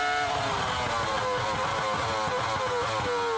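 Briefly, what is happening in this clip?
High-revving race car engine accelerating through quick gear changes, its pitch climbing in steps.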